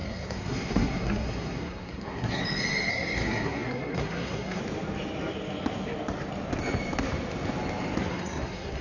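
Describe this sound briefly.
Boxing gloves thudding in repeated short punches during sparring, with shoes scuffing on the ring canvas, over the voices of people in the gym.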